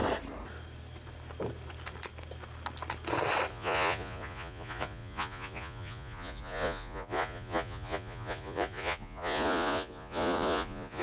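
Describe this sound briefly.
Close-miked slurping of spaghetti in meat sauce, loud quick slurps in groups of two or three, with quieter chewing between them.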